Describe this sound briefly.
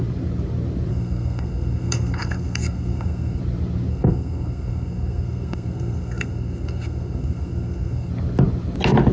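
A few separate sharp clicks and taps as a small ball-jointed doll is handled.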